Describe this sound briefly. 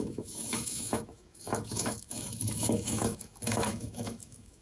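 Jewelry being handled and rummaged through in a box: irregular small clicks and rustles of metal pieces and beads knocking together.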